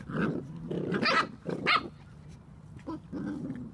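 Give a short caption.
Seven-week-old Spanish Water Dog puppies barking and yapping as they play-fight.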